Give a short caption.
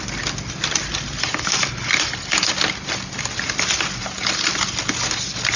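Thin plastic packaging strapping band crinkling and scraping as it is hand-woven, the strips bent and slid through one another in a steady run of irregular crackles and rustles.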